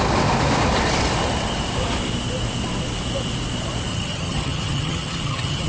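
Crickets trilling steadily and high, over a low hum; a broader hiss fades out about a second in.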